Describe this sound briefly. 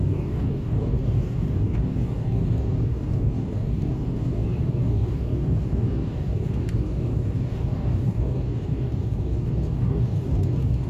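Steady engine drone and tyre noise heard inside a vehicle's cabin while it cruises at highway speed.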